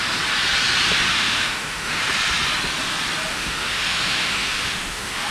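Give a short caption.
LMS Stanier Black Five 4-6-0 steam locomotive No. 5025 letting off steam.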